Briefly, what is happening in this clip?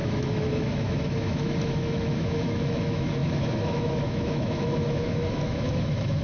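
Boeing 777-200ER's General Electric GE90 turbofans spooling up to takeoff thrust, heard from inside the cabin as the airliner accelerates down the runway.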